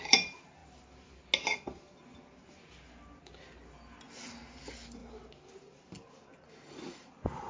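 Cutlery clinking against a plate: a sharp clink just after the start, two more about one and a half seconds in, and a duller knock near the end, with faint scraping in between.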